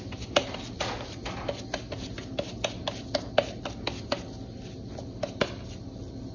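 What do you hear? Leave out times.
Oiled hands patting and pressing soft shami kebab mixture of minced chicken and chana dal into a patty.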